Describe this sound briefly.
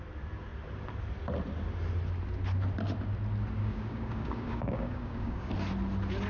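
A padel rally.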